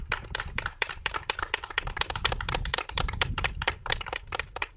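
A small group of people clapping steadily after a speech.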